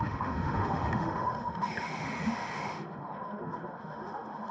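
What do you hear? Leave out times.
Scuba regulator breathing heard underwater.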